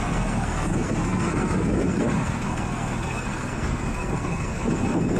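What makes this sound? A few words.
truck engine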